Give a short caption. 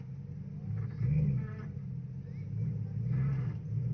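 Pickup truck engine running under load as the truck pulls on a rope tied to a tree, revving up in several surges over a steady low rumble.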